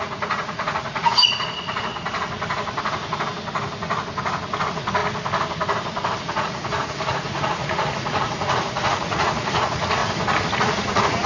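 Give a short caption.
Double-headed narrow-gauge steam train approaching, its locomotives' rhythmic exhaust beats growing steadily louder.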